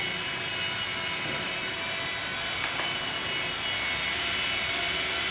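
Mini single-rotor, fixed-pitch RC helicopter flying, its small electric motors and rotor giving a steady, high multi-toned whine. There is one brief click about two and a half seconds in.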